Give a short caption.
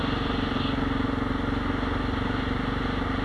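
Engine of the vehicle carrying the camera running steadily at road speed.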